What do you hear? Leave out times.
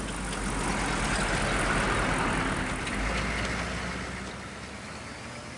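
Military Humvee diesel engines running at low speed.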